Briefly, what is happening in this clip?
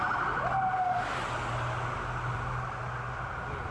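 City street traffic heard from a slowly moving vehicle: a steady engine hum and road noise, with scattered short rising and falling tones over it.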